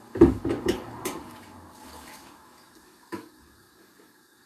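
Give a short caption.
Washing up at a kitchen sink: water splashing.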